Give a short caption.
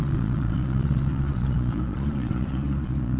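Steady low rumble of distant road traffic, with a few faint high chirps above it.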